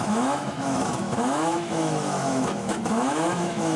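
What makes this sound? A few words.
car engine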